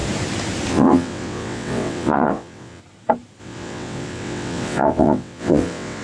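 Wooden pieces knocking against each other in a handful of short, irregular knocks, over a low steady hiss.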